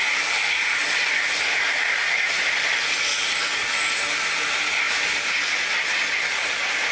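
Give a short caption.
Commercial vacuum cleaner.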